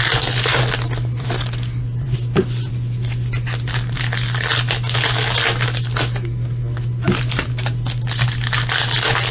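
Trading-card pack wrapper being torn open and crinkled in the hands: a run of irregular crackles and tearing sounds. A steady low hum sits underneath.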